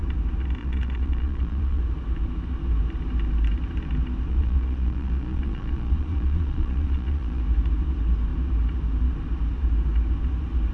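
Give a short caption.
Airflow buffeting a wing-mounted camera's microphone during hang glider flight: a steady, low rumbling wind noise with no break.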